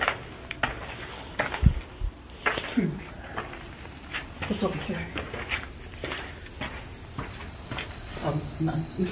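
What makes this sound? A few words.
insects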